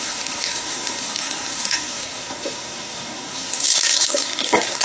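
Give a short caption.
Pancake batter sizzling in a hot oiled miniature cast-iron skillet.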